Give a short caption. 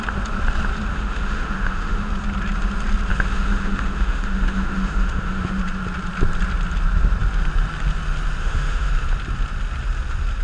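Steady low rumble of a car driving along a wet road.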